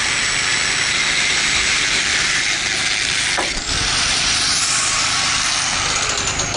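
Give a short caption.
Electric demolition hammer chiselling at the bolted joints of rusted steel mine-gallery arches, a fast continuous hammering, over a portable generator running.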